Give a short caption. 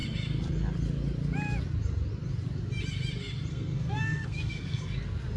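Macaque calls.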